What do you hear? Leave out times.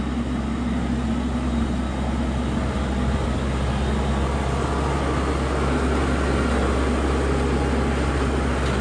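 Kubota compact tractor's diesel engine running steadily as it pulls a rear box blade over crushed asphalt.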